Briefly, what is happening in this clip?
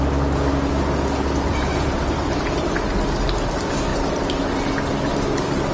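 Greenhouse ambience: a steady rushing noise like running water, over a low, steady mechanical hum, with a few faint ticks.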